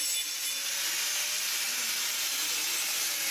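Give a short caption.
Handheld power tool grinding the horn of a cow's hoof in hoof trimming.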